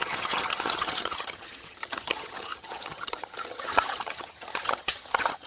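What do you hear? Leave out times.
Handling sounds of food being set out in a wicker basket: rustling and scraping with scattered clicks and clinks, as duck eggs are laid among fish and vegetables.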